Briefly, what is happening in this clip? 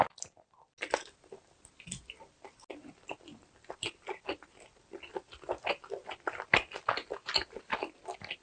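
Close-miked biting and chewing of spicy stir-fried sundae (Korean blood sausage): steady wet mouth sounds, smacks and small clicks, with a few short breaks.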